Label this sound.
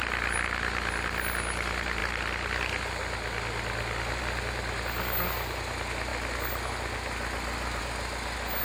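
truck engine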